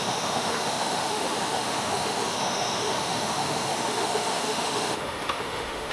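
Steady outdoor background hiss with a high, even drone. About four and a half seconds in it drops abruptly to a softer hiss, and a few faint light clicks follow as the bamboo basket and trellis are handled.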